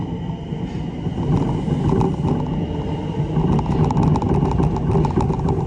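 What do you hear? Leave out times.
Kita-Osaka Kyuko 9000 series electric train running through a tunnel, heard from inside the front car.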